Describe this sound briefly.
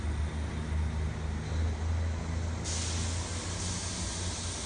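Diesel multiple unit pulling away, its underfloor diesel engine a low drone that slowly fades as the train moves off.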